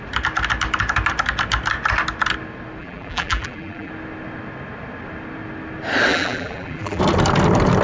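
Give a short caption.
Typing on a computer keyboard: a few single clicks.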